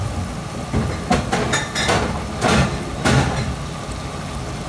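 Refrigerator door and bottles being handled: a few light knocks and clinks, then two sharper knocks about half a second apart.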